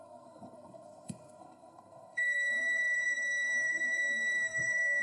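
Multimeter continuity tester giving one steady high beep, starting about two seconds in and lasting about three seconds, as its probes bridge a motor stator coil: the winding has continuity and is not broken.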